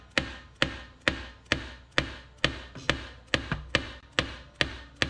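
Dead-blow hammer striking the Harley-Davidson five-speed transmission's main shaft in a steady run of blows, about two a second, each with a short ring. The blows are knocking the shaft slightly out through the gearbox after the shifter forks have been removed.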